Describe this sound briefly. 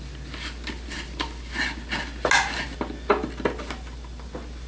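Irregular clicks, taps and light knocks of a screwdriver and steel wood screws against a wooden cleat and table frame as the screws are worked by hand.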